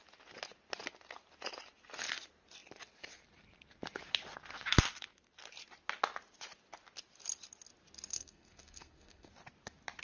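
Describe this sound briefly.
Hands unpacking a Kinder Joy toy capsule: the plastic capsule's seal peeling and tearing, and the folded paper leaflet crinkling and rustling as it is opened, in uneven bursts.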